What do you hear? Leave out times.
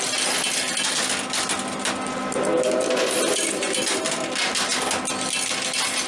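Metal tokens dropping into a coin pusher machine and clinking against the coins on its playfield, a dense, irregular run of sharp clinks over a steady hum.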